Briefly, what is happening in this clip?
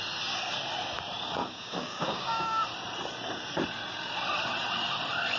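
Radio-controlled off-road cars running on a dirt track: steady motor and tyre noise whose whine rises and falls as a car speeds past, broken by several sharp knocks.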